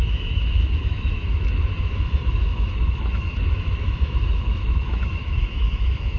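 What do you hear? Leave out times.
Boeing 737 jet engines running at taxi power.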